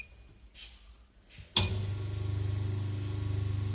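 A brief faint beep, then a little under two seconds in an electric machine switches on suddenly and runs with a loud, steady mains-type hum.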